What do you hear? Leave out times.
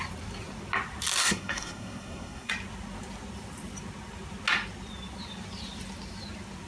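Chef's knife chopping fresh leafy herbs on a bamboo cutting board.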